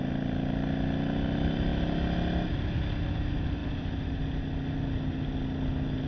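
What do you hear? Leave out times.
1991 Yamaha Virago 750's air-cooled V-twin, converted to a single carburettor, under way.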